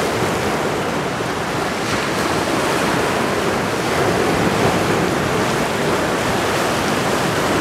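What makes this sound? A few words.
lake waves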